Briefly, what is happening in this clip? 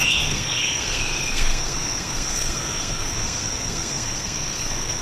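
A steady, high-pitched insect drone of crickets or katydids, with a bird singing three phrases of quick repeated notes over it and a faint low hum underneath.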